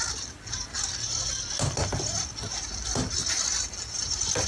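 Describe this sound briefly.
Sphero robot balls rolling across a board and knocking against its wooden frame, giving irregular sharp clicks and knocks over a steady high hiss.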